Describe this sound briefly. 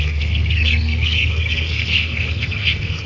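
Dense, continuous chorus of hundreds of week-old chicks peeping, with a low steady hum underneath.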